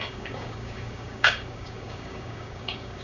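A few faint crisp clicks of a potato chip being chewed, with one sharper click a little under one and a half seconds in, over a low room hum.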